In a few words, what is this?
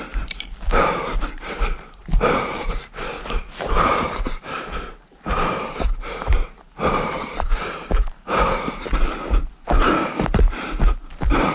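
breathing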